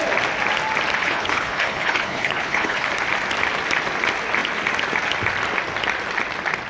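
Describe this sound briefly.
Audience applause.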